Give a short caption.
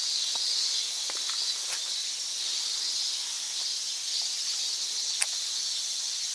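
Steady, shrill chorus of summer insects with a fast pulsing texture, and three short sharp clicks.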